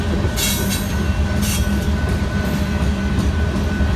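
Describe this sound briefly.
Freight train of covered hopper cars rolling past: a steady rumble of steel wheels on the rails.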